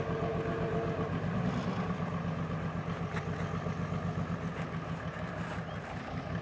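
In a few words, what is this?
diesel engine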